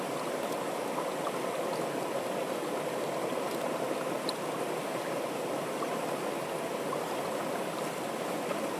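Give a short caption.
Fast, shallow stream rushing over stones in a wooden-sided channel: a steady, even rush of water.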